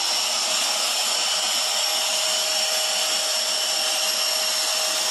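Dyson vacuum cleaner running steadily with a high whine over a rushing hiss, its purple wand held sealed against a person's lips so the suction pulls on them.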